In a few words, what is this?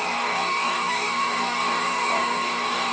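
buzzer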